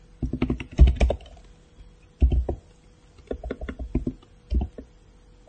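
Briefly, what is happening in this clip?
Typing on a computer keyboard: several quick runs of keystrokes with short pauses between them.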